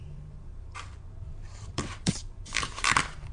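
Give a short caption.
A metal fork scraping and knocking lobster and shrimp shells and scraps into a plastic takeout bowl: a few short scrapes and clatters.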